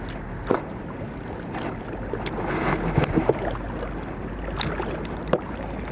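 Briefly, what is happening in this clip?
Wind buffeting the camera's microphone: a steady low rumble and hiss.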